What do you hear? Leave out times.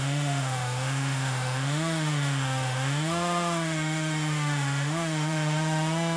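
Husqvarna 365 X-Torq two-stroke chainsaw running at full throttle while cutting logs, its pitch dipping and recovering again and again as the chain bites into the wood.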